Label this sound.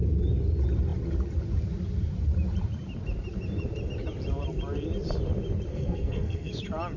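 boat motor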